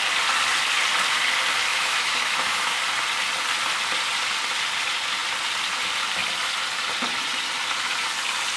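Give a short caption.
Veal escalopes sizzling as they sear in butter and oil that has been heated until its foaming died down: a steady, loud frying hiss.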